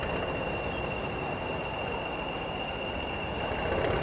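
Small four-wheeled diesel shunting locomotive running slowly as it hauls a short train along the track towards the listener, with a steady high whine over the engine noise.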